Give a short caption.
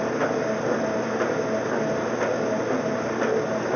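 1969 Wards by Norge washing machine running in its wash cycle: the drive motor hums steadily, with a rapid, regular clicking.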